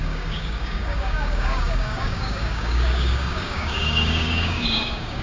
India, Karnataka, road traffic, bus, rickshaw, binaural
Saundatti, Karnataka, India, 22 January, ~20:00